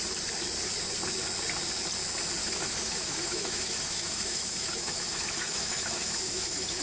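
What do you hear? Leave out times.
Water running steadily through a small Gold Hog aluminium sluice box fed by a pump at about 350 gallons per hour, splashing and trickling over the matting.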